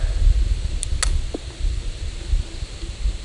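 Low steady rumble with two short, sharp clicks about a second in.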